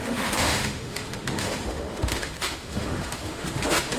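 A boxed roll cart on its pallet being shoved across a second wooden pallet: wood scraping at first, then scattered knocks and thuds.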